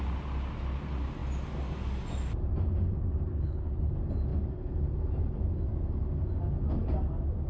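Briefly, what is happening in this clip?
Akechi Railway diesel railcar drawing into the platform, growing louder, with scattered clicks.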